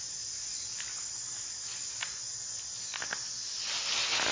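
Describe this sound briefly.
A steady, high insect chorus of crickets or cicadas in forest, with scattered small clicks and twig snaps from monkeys shifting in the branches.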